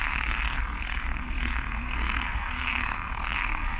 Rainy season at 상중도 습지 (Sang Jung-do marsh)
...after a long dry period there are some summer rain events in Gangwon-do...the days of rain stir amphibian activity in the small remnant wetland...still, the water level has dropped due to the nearby 위엄 dam responding to summer electricity demand in nearby Seoul...